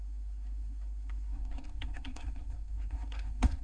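Typing on a computer keyboard: a short run of keystrokes starting about one and a half seconds in, ending with one louder click, over a faint steady hum.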